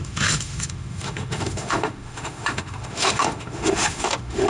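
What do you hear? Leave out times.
Hands handling a perforated metal hanger strap and wiring inside an outdoor heat pump's control box, making irregular metallic clicks, rattles and scrapes over a steady low hum.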